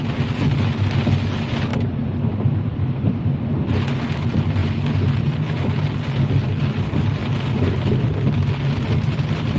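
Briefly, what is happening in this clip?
Rain hitting a moving car, with tyre hiss on the wet road over a steady low road rumble.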